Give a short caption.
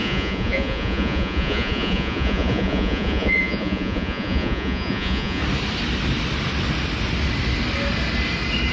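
Container freight train's wagons rolling past.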